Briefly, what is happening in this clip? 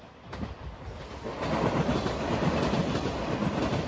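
A three-car JR Shikoku 2700 series diesel express train passing close by, its wheels clacking over rail joints.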